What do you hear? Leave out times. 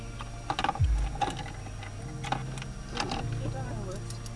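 A stationary car's engine idling, heard as a steady low hum inside the cabin.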